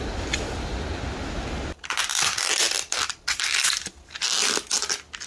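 Steady low rumble of a railway station platform, then, about one and a half seconds in, sharp irregular crackling and crinkling as a clear plastic takeaway container lid is prised open over paper wrapping.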